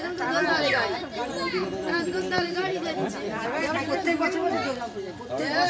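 Several people, children among them, chattering over one another.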